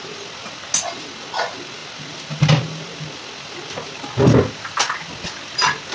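Thick egg gravy simmering in a nonstick pan, with a low steady hiss and irregular pops as bubbles burst through the sauce. The loudest is a dull thud about halfway through.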